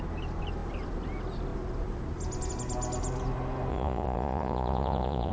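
Birds and insects: a high insect-like chirp repeating about twice a second, short bird chirps, and a fast high trill about halfway through, with another trill later. A steady rushing noise swells over the last couple of seconds.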